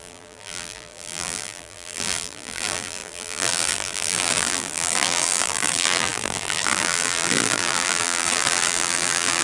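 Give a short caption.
Skis carving short turns on packed snow.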